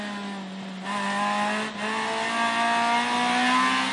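Rally-prepared Honda Integra's engine heard from inside the cabin, pulling hard at speed with its pitch climbing. The note breaks briefly about two seconds in, then rises again.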